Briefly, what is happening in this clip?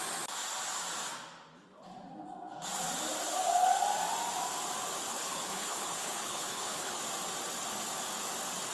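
RIMAC R242 automatic quilt-binding machine running: the sewing head and its motors make a steady whir.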